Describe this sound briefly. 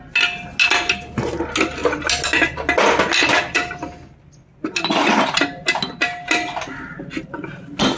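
Metal hand tools clinking, tapping and scraping against the bare aluminium crankcase of a Honda Dio 110 scooter engine during assembly.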